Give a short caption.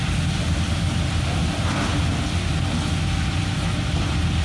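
Commercial kitchen background noise: a steady low rumble with a faint steady tone over it, and scattered clinks and clatter of dishes and utensils.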